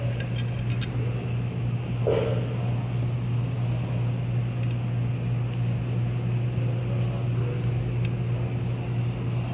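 A steady low hum, like a fan or machine running, with a few faint light ticks as a small hex key works the cross pin into the piston rifle's gas block. There is one brief, louder knock about two seconds in.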